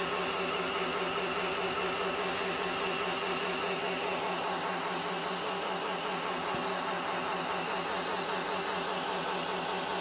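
Razor electric dirt bike doing a burnout: its motor and drive whine steadily at one constant pitch while the rear tyre spins against a tiled floor, rubbing hard enough to smoke.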